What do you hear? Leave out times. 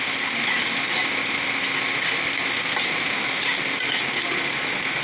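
Hotdog strips sizzling in oil in a nonstick frying pan, with a metal spatula scraping and tapping against the pan as they are turned.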